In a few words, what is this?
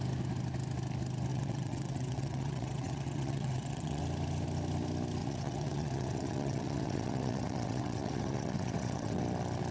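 aircraft engine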